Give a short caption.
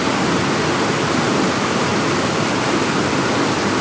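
The Takaragawa, a fast-flowing mountain stream, rushing over rocks in a steady, unbroken flow.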